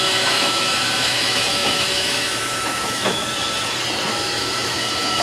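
Roomba robot vacuum running on carpet: a steady whirring hiss with a faint whine, and a few soft knocks.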